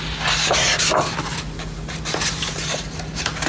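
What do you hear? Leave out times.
Pages of a large, heavy photobook being turned and smoothed flat by hand: soft paper rustles with small irregular taps and clicks.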